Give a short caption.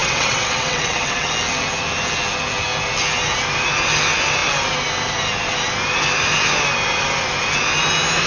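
Dremel rotary tool with a cut-off wheel running at high speed, grinding into a small part held in the fingers. Its whine dips and rises as the wheel bites.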